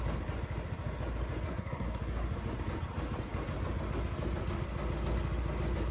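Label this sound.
small engine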